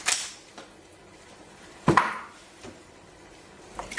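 Pot and utensil sounds while stirring a pot of paella stock and rice: a couple of quick rasping clicks at the start, a sharp knock of a utensil against the pot about two seconds in, and lighter knocks of a spoon stirring near the end.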